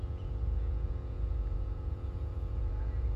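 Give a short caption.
A motor runs steadily with a low rumble and a hum of several steady tones.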